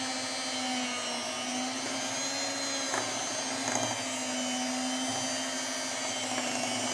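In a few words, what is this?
hand mixer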